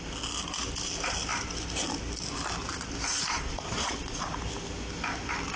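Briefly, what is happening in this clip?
A person whistling a tune in four short phrases that rise and step back down.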